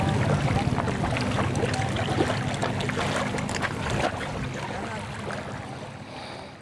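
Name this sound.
motor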